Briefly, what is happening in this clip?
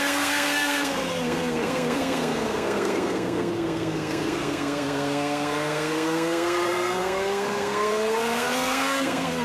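IndyCar's Honda 2.2-litre twin-turbo V6 heard from the cockpit at racing speed: held high at full throttle.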